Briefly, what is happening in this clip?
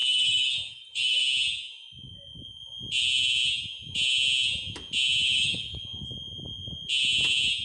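Building fire alarm sounding in the temporal-three pattern.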